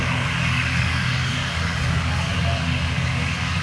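Twin-turboprop airliner (ATR 72) taxiing on the runway, its engines and propellers running steadily: a low hum under a broad hiss.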